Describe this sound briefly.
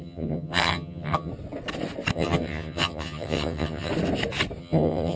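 Scattered sharp clicks and knocks of fishing tackle and boat fittings as rods are worked over the rail, over a steady low rumble of the boat at sea.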